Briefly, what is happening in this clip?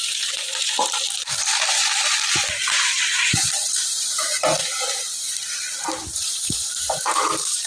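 Shami kababs frying on a tawa griddle: a steady sizzle as they turn golden.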